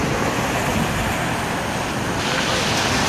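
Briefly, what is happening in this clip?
City traffic on a rain-soaked street: a steady hiss of tyres on wet pavement with vehicles running. Its upper range shifts abruptly a few times.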